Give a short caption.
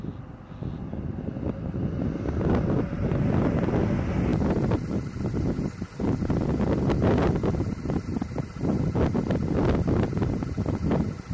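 Wind buffeting the camera microphone.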